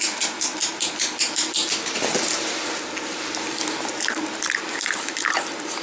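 Dog chewing a treat: a quick run of crisp crunches, about five a second, then a few louder crunches near the end.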